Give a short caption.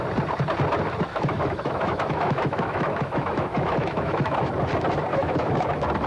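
Heavy rain pouring down.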